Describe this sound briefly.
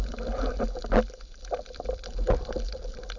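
Underwater sound picked up by a diving camera.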